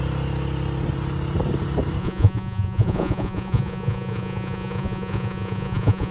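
Motor vehicle engine running at a steady speed, heard loud from on board the moving vehicle, with a few knocks and rattles between about one and a half and three and a half seconds in.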